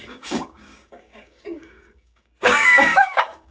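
People laughing and exclaiming in short bursts, with the loudest outburst about two and a half seconds in.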